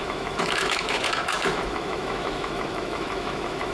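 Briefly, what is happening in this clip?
Slide projector's fan running steadily.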